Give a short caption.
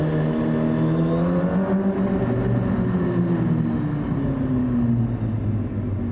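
2003 Kawasaki ZX-6R's inline-four engine running under the rider inside a concrete parking structure.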